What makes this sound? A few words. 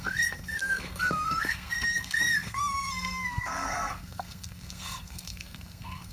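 puppy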